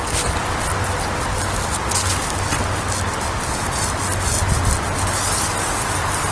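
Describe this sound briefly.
Small paint roller rolling wet paint along a steel profile-pipe gate frame.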